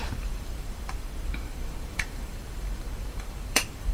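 Light clicks and taps as a boxed plastic blush compact is handled and opened: about five separate clicks, the sharpest near the end.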